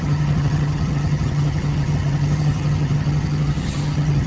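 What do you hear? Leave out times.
Truck's diesel engine idling steadily, heard from inside the cab, with a low even hum.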